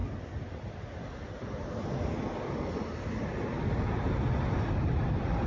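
Heavy diesel truck engines running, a low steady rumble that grows louder over the last couple of seconds.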